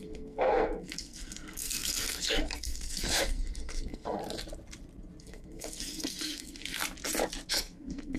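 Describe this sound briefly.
Close-miked crunching bites into Korean soy-sauce fried chicken and chewing, the crisp coating crackling in many quick, irregular crunches.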